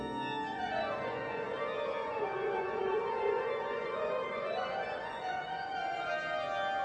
Centrum, Haarlem, Nederland - The Müller Organ
Two recordings made on Sunday July 12th 2015 in the Great Church, or Saint Bavo Church, in Haarlem.
Recorded with a Zoom H2. I could not prepare this recording and create a proper set-up; you might hear some noises in the 2nd piece caused by me moving the mic... but I liked the piece too much to turn this recording down.